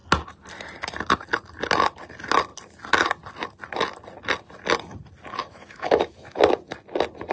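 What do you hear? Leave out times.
Dry chalk being bitten and chewed close to the microphone.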